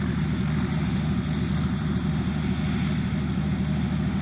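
Robinson R44 helicopter running steadily on the ground with its main and tail rotors turning: a loud, even engine and rotor drone.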